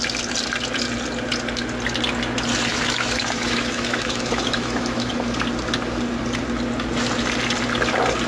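Fresh-cut shoestring potatoes deep-frying in a Fry Daddy electric deep fryer: the hot oil sizzles and crackles steadily, foaming up around a fresh load of raw fries. A steady low hum runs underneath.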